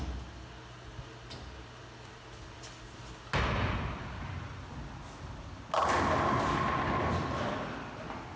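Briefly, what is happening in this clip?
Ten-pin bowling: balls thudding down onto the lane and rolling, and pins crashing, several times over.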